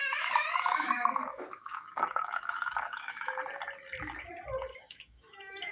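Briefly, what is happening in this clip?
A thin stream of liquid pouring into a plastic baby bottle, splashing and trickling as the bottle fills.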